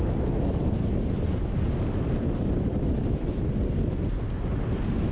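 Strong wind buffeting the microphone: a loud, steady low rumble.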